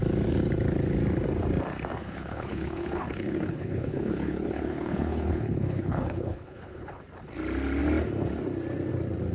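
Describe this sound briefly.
A Kawasaki KLX110 pit bike's small single-cylinder four-stroke engine revving up and down while being ridden.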